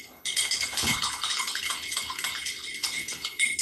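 A spoon clinking rapidly against a ceramic mug as salt is stirred in for a salt-water mouth rinse, with a few louder strikes that leave the mug ringing.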